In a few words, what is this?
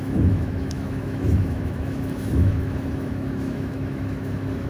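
hum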